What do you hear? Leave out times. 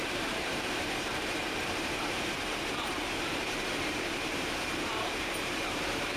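Cummins ISL straight-six diesel engine and drivetrain of a 2011 NABI 416.15 transit bus, heard from the rear seats: a steady, loud drone, with a few brief rattles.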